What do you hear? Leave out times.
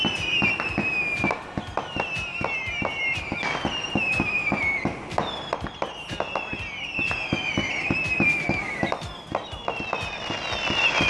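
Fireworks.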